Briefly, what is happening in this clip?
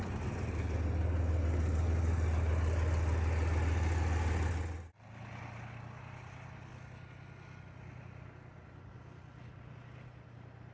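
Vehicle engine drone and road noise heard from inside a moving vehicle.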